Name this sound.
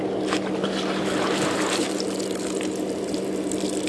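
air pump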